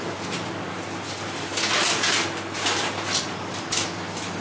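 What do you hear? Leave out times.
Chalk writing on a blackboard.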